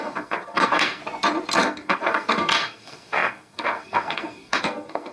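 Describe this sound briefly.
Cast metal pieces of a Hanayama Cast Marble puzzle clicking, clinking and scraping against each other as they are fitted together and turned by hand. Sharp single clicks alternate with denser stretches of rattling.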